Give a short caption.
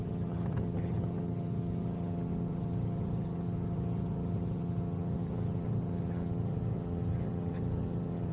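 Motorboat engine running steadily at towing speed, heard loud and close from aboard the boat.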